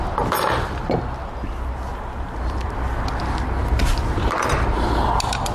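Hand tools clicking and clinking on metal while working on a bolt, scattered sharp clicks with a few brief scrapes, over a low steady hum.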